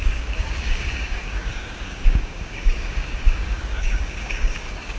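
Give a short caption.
Beach ambience: wind rumbling on the action camera's microphone over distant voices of people on the beach and swimming, with a few soft knocks from handling.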